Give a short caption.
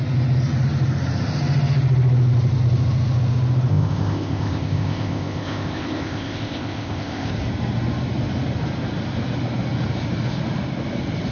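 KiwiRail diesel freight locomotives passing under power.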